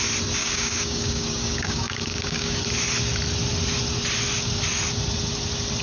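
Aerosol spray-paint can sprayed in about six short hissing bursts, the last about four and a half seconds in, with a few faint clicks between them, laying an ombre coat on a tumbler.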